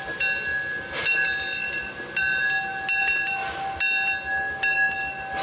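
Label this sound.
steam locomotive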